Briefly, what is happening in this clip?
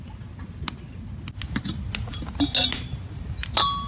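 Metal clinks as the lid and handle of a small black camping kettle are handled.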